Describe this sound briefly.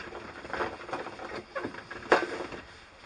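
Handling noises in a light aircraft's cockpit.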